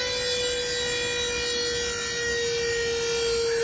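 A steady whine from the hydraulic pull rig loading a glue-in bolt sideways. It drops slightly in pitch and grows louder near the end.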